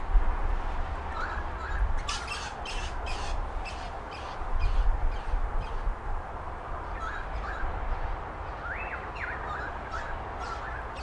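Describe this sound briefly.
Wild birds chirping.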